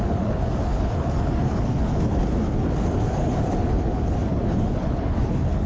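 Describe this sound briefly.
Road and engine noise of a car being driven.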